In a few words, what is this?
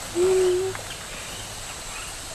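humming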